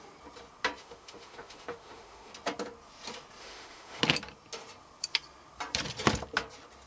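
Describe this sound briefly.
Irregular clicks, taps and scrapes of pliers and metal parts being handled inside an open steel desktop computer case as it is taken apart.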